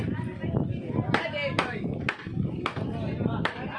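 A meat cleaver chopping through a whole roast pig (lechon) on a banana-leaf-covered table: about seven sharp chops at an uneven pace.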